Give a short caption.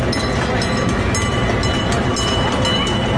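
Gasoline-powered miniature park train running steadily, carrying riders. The engine drone and a steady whine go with a rapid run of clicks from the wheels on the track.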